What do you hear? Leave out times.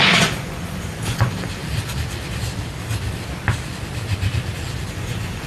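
Wax crayon on paper.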